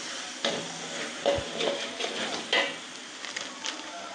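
Metal spatula scraping and knocking against a metal wok while stirring frying oncom and spice paste, over a light sizzle. There are a few sharp scrapes in the first three seconds, then mostly the sizzle.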